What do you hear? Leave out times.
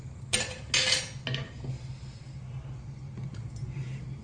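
Steel spatula clinking and scraping against a nonstick frying pan as a paratha is flipped.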